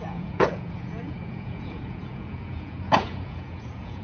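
A tennis ball smacking against a cut-off plastic milk jug scoop twice, about two and a half seconds apart, as it is thrown and caught in a game of catch. A steady low hum runs underneath.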